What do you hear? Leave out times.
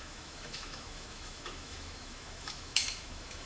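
Scattered light clicks and taps of parts and tools being handled during hand work on a transmission, over a low steady hum.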